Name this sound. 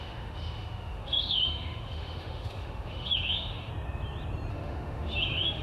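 songbird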